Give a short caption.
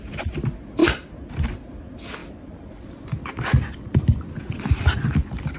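An excited Shiba Inu greeting up close: short, irregular snuffling and breathy dog sounds with paws shuffling on a tatami floor, and a few sharp taps.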